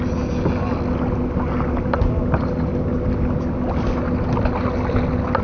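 Steady wind and water noise with a low, even hum, broken by a few sharp clicks from handling the rod and spinning reel, the clearest about two and five and a half seconds in.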